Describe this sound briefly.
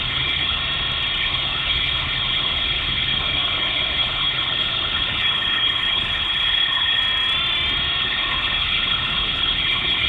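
Small electric RC helicopter's motor and rotor, heard from a camera mounted on the helicopter itself, running as a loud, steady whine.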